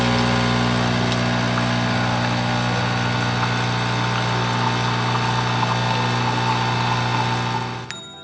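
De'Longhi Nespresso capsule coffee machine brewing: its pump buzzes steadily with a low hum while coffee pours into the cup, then stops abruptly near the end.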